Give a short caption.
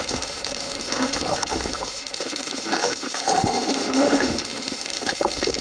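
Underwater ambience through a camera housing: a steady crackle of small clicks over water hiss.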